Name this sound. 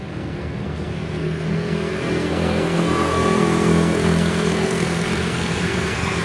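traffic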